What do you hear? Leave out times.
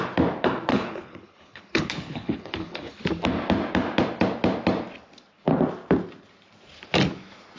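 Rubber mallet tapping black T-trim into the routed groove along the edge of a lightweight plywood cupboard door.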